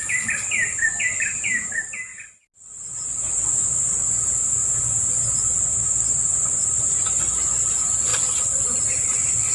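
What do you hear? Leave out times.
Steady high-pitched drone of insects at the riverbank.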